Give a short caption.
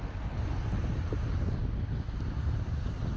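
Steady low rumble and hiss of a car travelling on a wet road: tyre noise with wind on the microphone, at an even level.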